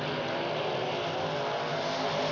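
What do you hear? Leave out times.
A field of dirt-track stock cars racing around the oval, several engines running hard at once, their pitch rising and falling continuously as they lift and accelerate through the turns.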